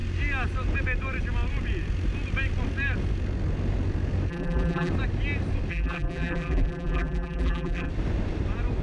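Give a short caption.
Motorcycle engine running at a steady cruise with wind rushing past, a continuous low drone.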